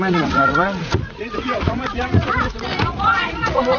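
Several people talking and calling out over one another, with a few short knocks among the voices.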